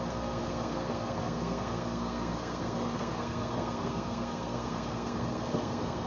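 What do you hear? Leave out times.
Steady cabin noise inside a TEMU2000 Puyuma tilting electric multiple unit under way: a low running rumble with a constant hum from the train's machinery and ventilation.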